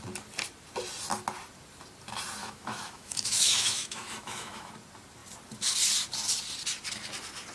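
A sheet of paper rustling and sliding on a table as it is folded corner to centre and creased down with the fingers, with louder swishes about three and a half seconds in and again around six seconds.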